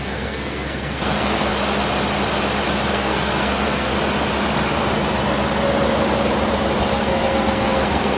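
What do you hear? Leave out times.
Creek water rushing over rocks in shallow rapids.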